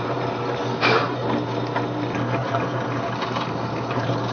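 Drill press running faintly, a steady low motor hum, with a brief scrape about a second in.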